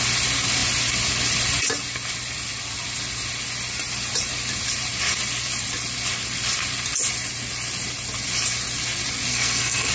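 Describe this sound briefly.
Shrimp, onion and garlic sizzling in oil in a frying pan as they sauté, stirred with a spatula whose knocks and scrapes against the pan come as scattered sharp clicks.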